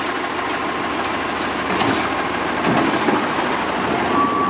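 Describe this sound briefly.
Heil Python automated side-loader garbage truck running at the curb while its hydraulic arm lifts and dumps a cart.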